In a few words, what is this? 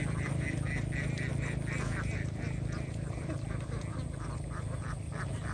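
duck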